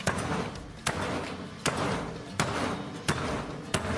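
A heavy Lodge cast-iron Dutch oven pounding a butterflied beef tenderloin under plastic wrap on a wooden board to flatten it: six heavy thuds at an even pace, about three-quarters of a second apart.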